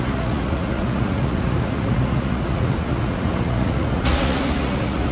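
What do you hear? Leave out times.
Steady low rumbling room tone with a light hiss and no distinct events.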